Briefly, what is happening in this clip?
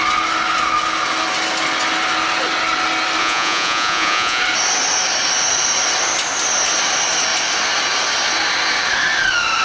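Hegenscheid 105 underfloor wheelset lathe running, its tool cutting the tread of a railway wheel: a loud steady hum under a wavering, squealing whine.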